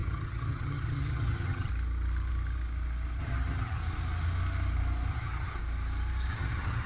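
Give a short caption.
Go-kart being driven hard, its motor pitch rising again and again as it accelerates out of the corners.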